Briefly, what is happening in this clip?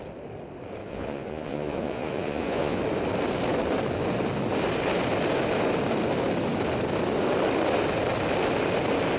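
Wind rushing over a head-mounted camera's microphone while riding fast down a powder slope, with snow hissing under the rider.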